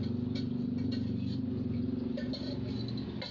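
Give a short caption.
A motor engine running steadily close by, its pitch shifting a few times, with sharp clinks of metal utensils against pans over it.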